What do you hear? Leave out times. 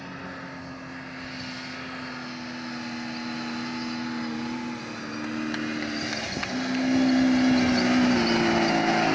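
Off-road 4x4 engine running under load on soft sand, its pitch stepping up and down.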